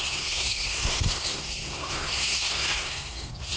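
Dry hay mulch rustling as it is pulled aside by hand, rising and falling with a short let-up near the end.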